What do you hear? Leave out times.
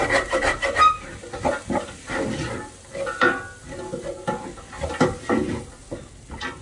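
Wooden spoon stirring and scraping diced vegetables in a stainless steel pot, with a light sizzle of frying underneath. The strokes come irregularly.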